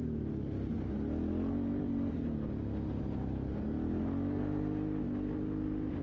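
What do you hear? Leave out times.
ATV engine running under way from the rider's seat, its pitch rising and falling with the throttle several times.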